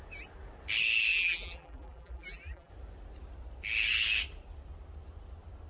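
Azure-winged magpies giving harsh, noisy calls: a loud one about a second in and a softer one about four seconds in, with a few faint short thin notes between.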